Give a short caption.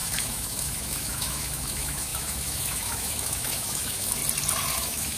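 Steady trickling and splashing of water into an inflatable paddling pool.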